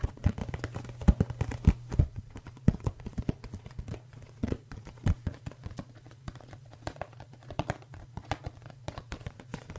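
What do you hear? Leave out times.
Pestle tapping and grinding against a white mortar.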